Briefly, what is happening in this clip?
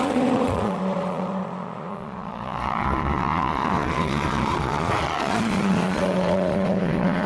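Audi TT RS rally car's turbocharged five-cylinder engine driven hard, revving up and falling away through gear changes and lifts of the throttle as it passes by several times.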